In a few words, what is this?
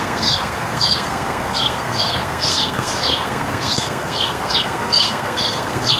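bird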